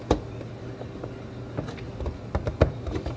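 Hard plastic clicks and knocks from hands handling the LAB-BOX film developing tank and lifting off its lid: one sharp click about a third of a second in, then several more spread through the second half.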